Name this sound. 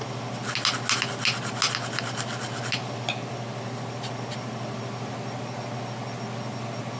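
makeup brush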